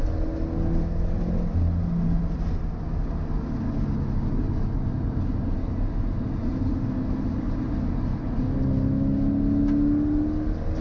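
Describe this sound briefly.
Subaru BRZ's 2.0-litre flat-four engine under hard track driving, heard from inside the car. The revs climb and fall again and again as it accelerates, shifts and slows for corners, over steady road and wind noise.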